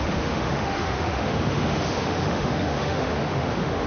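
A steady rush of storm noise: heavy rain, wind and splashing floodwater.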